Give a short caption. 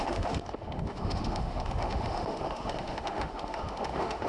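Mountain bike riding fast down a dirt singletrack.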